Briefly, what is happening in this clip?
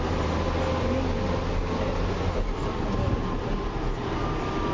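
Deutz tractor's diesel engine running steadily as it drives along a road, with a constant low drone and a steady rush of wind and road noise.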